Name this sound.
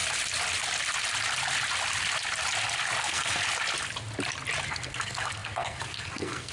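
water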